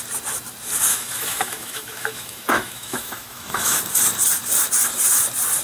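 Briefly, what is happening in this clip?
Rustling and scraping as a cloth is rubbed around the receiver of a disassembled .22 pump rifle and the rifle is handled, wiping out dirt and metal shavings.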